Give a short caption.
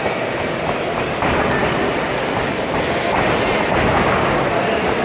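Kicks and punches landing in a K-1 kickboxing bout: a few sharp smacks.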